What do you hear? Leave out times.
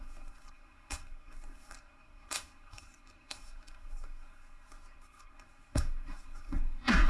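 Tarot cards being handled on a table: scattered soft clicks and rustles of cards being shuffled and laid out.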